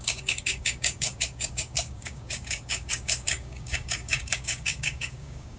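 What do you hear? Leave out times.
A small paring knife scraping and trimming the roots of shepherd's purse.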